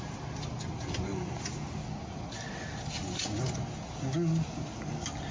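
A few scattered light clicks and knocks from hands working the PVC condensate drain-line fittings on an air handler, over a steady low hum, with a short murmur of voice about two-thirds of the way through.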